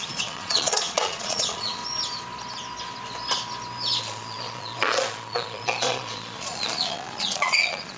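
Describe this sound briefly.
A box of day-old chicks peeping continuously: many shrill, short, downward-sliding cheeps overlapping, with a few rustles and knocks from handling.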